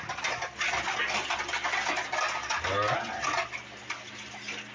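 Clattering and clinking of kitchen pots and utensils, a quick run of small knocks that eases off after about three and a half seconds, with a brief voice-like sound about three seconds in.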